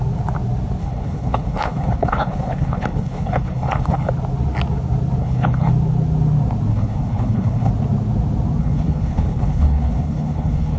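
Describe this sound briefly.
Steady low rumble of a car's engine and tyres, heard from inside the cabin while driving slowly.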